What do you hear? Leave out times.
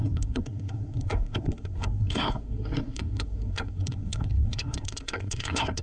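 Hand rummaging under a pickup truck's dashboard and in its footwell: scattered light clicks and rattles over a steady low hum.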